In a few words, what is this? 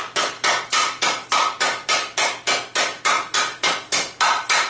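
hammer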